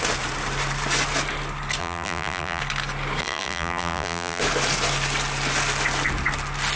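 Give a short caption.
Packaging being handled inside a cardboard box.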